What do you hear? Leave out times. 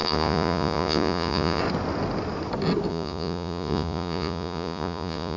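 Steady rush of airflow over a wool-covered camera microphone on a hang glider in flight, with scattered faint clicks and ticks.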